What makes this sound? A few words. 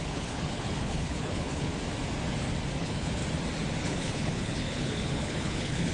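metro station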